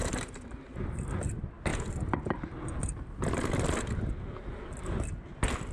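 Rockrider 560 S mountain bike being ridden over rough ground: tyres rolling and scraping, with irregular knocks and rattles from the bike, under wind rumble on the GoPro's microphone.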